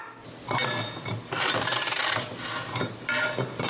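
Metal parts clinking, scraping and knocking together as gears are tried for mesh, with sharp ringing clinks about a second in and twice near the end.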